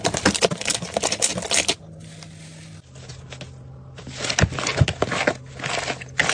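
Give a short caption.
Hands pressing, poking and squishing slime: dense sticky crackling and popping clicks.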